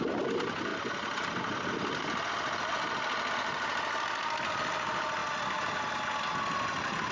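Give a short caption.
Single-cylinder diesel engines of two-wheel walking tractors running under load as they pull trailers of rice sacks.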